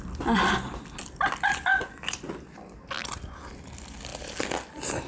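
Two people biting into and chewing homemade Zinger-style fried-chicken burgers: a run of crunchy bites and chewing clicks, with a short vocal murmur about one and a half seconds in.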